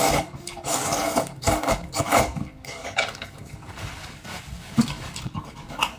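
A mouthful of wide noodles slurped in several loud, noisy pulls over the first two and a half seconds or so, then quieter wet chewing with a few clicks of chopsticks against a steel bowl.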